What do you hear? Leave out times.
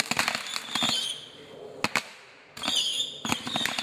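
Fireworks packed inside a desktop computer tower going off.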